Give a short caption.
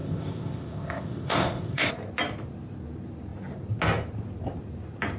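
Drinking glasses and small ceramic bowls being picked up and set down on a granite countertop: a series of short, separate knocks and clinks.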